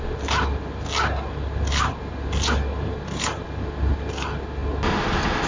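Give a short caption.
Kitchen knife slicing fresh green chilies on a wooden chopping board.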